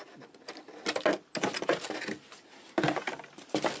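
Cardboard box and packing paper being handled: a run of knocks and rustles as the box lid is lifted, the tissue packing paper is pulled out and parts are dug out of the box.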